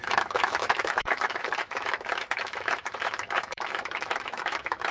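A small crowd applauding: dense clapping that starts suddenly and thins out near the end.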